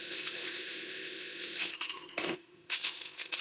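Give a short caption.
Stainless steel kitchen sink being cleaned in short cut-together takes: tap water running into the basin and a sponge scrubbing the steel in fast rubbing strokes.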